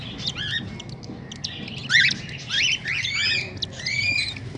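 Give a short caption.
Parrots calling.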